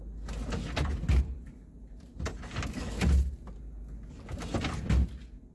Sound effects > Objects / House appliances
Refrigerator drawers sliding open and closed.